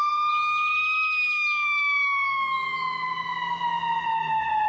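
Ambulance siren in a slow wail: one long tone that rises slightly for about a second, then falls slowly.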